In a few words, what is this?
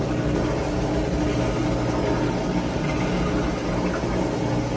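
washing machine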